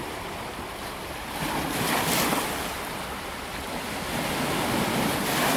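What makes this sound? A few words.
waves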